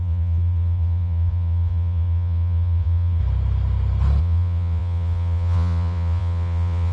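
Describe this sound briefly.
John Deere 4020 tractor's six-cylinder engine running steadily under load while pulling a six-row corn planter.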